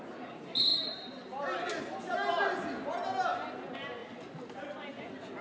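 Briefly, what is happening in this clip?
Several voices of coaches and spectators shouting and talking in a large gym hall during a wrestling match.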